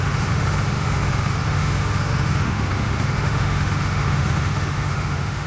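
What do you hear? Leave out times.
Pressure washer's engine running steadily under load, with the hiss of the water spray.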